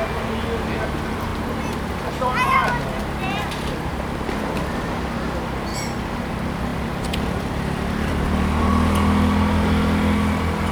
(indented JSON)
{
  "title": "漁福漁港, Hsiao Liouciou Island - Small fishing port",
  "date": "2014-11-01 16:00:00",
  "description": "Small fishing port, Traffic Sound\nZoom H2n MS+XY",
  "latitude": "22.35",
  "longitude": "120.39",
  "altitude": "7",
  "timezone": "Asia/Taipei"
}